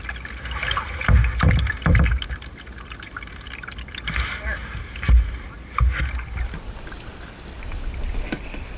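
Kayak paddling: a double-bladed paddle dipping and splashing through the water beside a plastic kayak, with a run of sharp knocks about half a second in and a few more around the middle, then quieter strokes.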